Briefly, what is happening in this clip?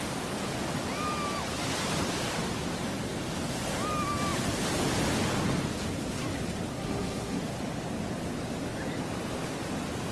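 Ocean surf.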